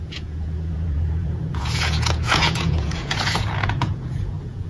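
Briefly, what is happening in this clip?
Pages of an album photobook being turned by hand.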